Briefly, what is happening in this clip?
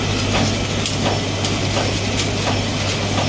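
Automatic cutlery flow-wrap packaging machine running.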